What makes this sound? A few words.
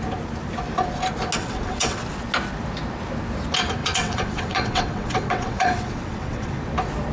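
socket wrench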